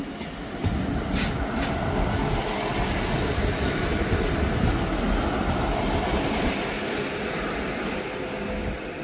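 DB class 628 diesel multiple unit passing close by: its diesel engine running under a loud, steady rumble of wheels on the rails, with two sharp clicks about a second in.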